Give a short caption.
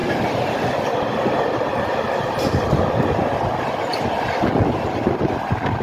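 Freight train of empty flat wagons rolling past at speed, its wheels clattering over the rail joints. It eases off as the last wagons pull away.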